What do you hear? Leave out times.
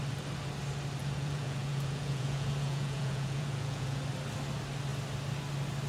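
Steady low hum of a ventilation fan.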